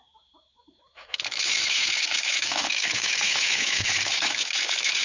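Chicken scratch grain being poured into a plastic bait container, a steady hiss of falling seed that starts about a second in.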